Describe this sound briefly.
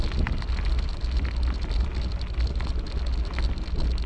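Mountain bike rolling along a gravel dirt road: tyres crunching over the stones.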